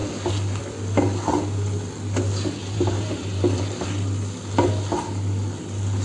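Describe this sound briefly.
A black spatula scrapes and knocks against a non-stick pan as paneer and capsicum in masala are stirred, over a steady sizzle of frying.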